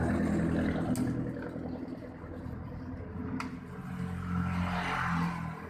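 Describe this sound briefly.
Stiff brush scrubbing and scraping a Honda Spacy 110cc cylinder head in a metal drip tray, with many sharp clicks and knocks of metal on metal.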